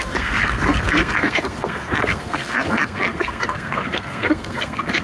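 A crowded flock of mallards quacking while feeding: many short calls overlapping in an unbroken, irregular chatter.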